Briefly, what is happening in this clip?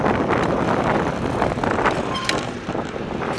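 Wind rush on a frame-mounted camera's microphone as a mountain bike rides along a street, with clicks and knocks from the bike.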